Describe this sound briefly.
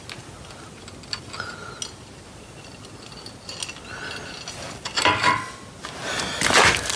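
Small clicks and handling noises from a miniature metal model cannon being loaded by hand.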